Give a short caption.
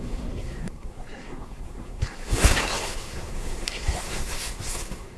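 Wind rumbling on the microphone.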